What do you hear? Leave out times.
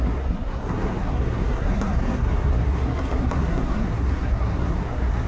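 Honda Africa Twin's parallel-twin engine running steadily as the motorcycle rides along a dirt road.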